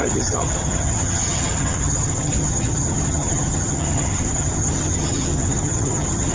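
Steady, high-pitched chorus of insects such as crickets, droning on without a break, over a low rumble.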